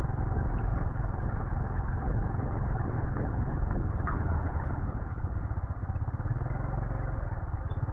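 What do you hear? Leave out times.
Motorcycle engine running steadily at low riding speed, heard from the rider's seat, with a constant low hum and road rumble.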